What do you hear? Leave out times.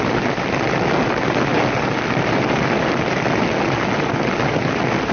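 Heavy rain pouring down steadily, an even, dense hiss of falling drops with no let-up.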